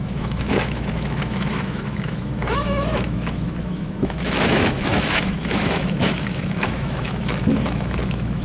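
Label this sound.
tent bag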